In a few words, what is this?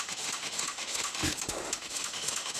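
hit-and-miss engine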